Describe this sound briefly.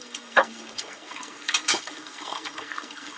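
Water running steadily, with a few sharp knocks.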